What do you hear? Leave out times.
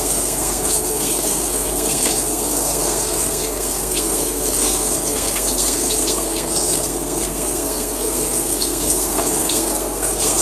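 Shower running: a steady hiss of water spraying down.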